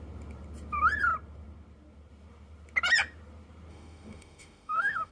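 Cockatiel calling: three short whistled chirps a couple of seconds apart, each rising then falling in pitch, the middle one the loudest.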